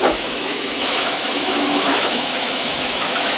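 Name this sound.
water tap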